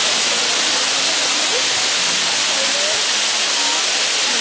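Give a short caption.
Fountain water jets spraying and falling back, a steady dense hiss of splashing water.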